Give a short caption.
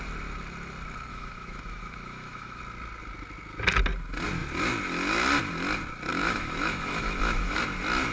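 Honda TRX450R quad's single-cylinder four-stroke engine running under way, its pitch rising and falling with the throttle. Rattles and knocks from the quad running over rough ground.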